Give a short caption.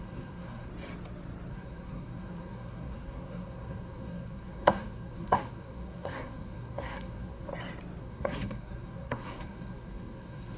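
Chef's knife chopping raw beef on a wooden cutting board.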